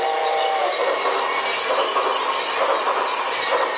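Battery-operated G scale toy train running past on its track, its wheels clattering and its motor running. A steady chord of held tones stops about a second in.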